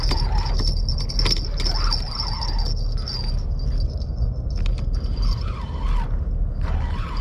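Spinning reel being cranked to bring in a hooked fish, with scattered clicks and rubbing as hands work the rod and reel close to the microphone over a steady low rumble. A steady high thin whine runs through the first half and then stops.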